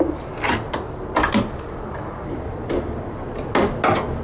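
Small screwdriver working a rusty metal radiator retaining clip free, giving several irregular sharp metallic clicks and taps, the loudest two in quick succession near the end.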